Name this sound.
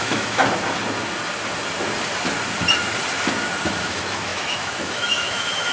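freight train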